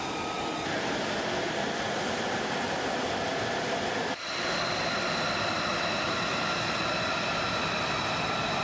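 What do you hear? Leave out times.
F-35B Lightning II jet engines (Pratt & Whitney F135 turbofans) running on the flight line: a loud steady roar with a high, steady turbine whine.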